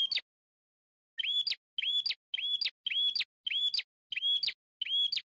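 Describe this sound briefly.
Prinia (prenjak) calling.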